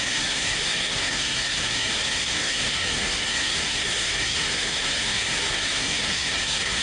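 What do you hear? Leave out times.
Steady rush of a swollen, fast-flowing mountain river in torrent.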